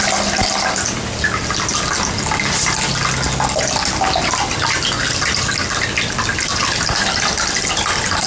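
Fermented makgeolli dripping and splashing into a metal bowl as the mash is squeezed through a mesh straining bag, a dense irregular patter of small drips. This is the straining stage of making makgeolli.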